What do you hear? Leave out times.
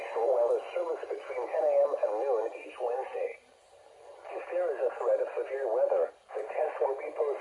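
Speech only: the NOAA Weather Radio announcer voice reading the weekly test announcement, heard through a Midland weather alert radio's small speaker, thin and narrow in tone.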